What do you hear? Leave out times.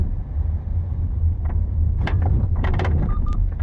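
A 2009 Kia Sorento R being driven, with a steady low rumble and repeated loud clunks and bangs from the front passenger-side suspension: the crashing, breaking noise of failed front-end parts.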